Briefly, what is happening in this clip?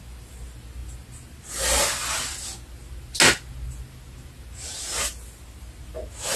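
Felt-tip marker drawn along a straightedge on bare plywood.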